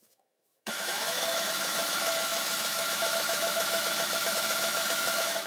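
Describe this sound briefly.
Sewing machine stitching embroidery, the fabric guided by hand.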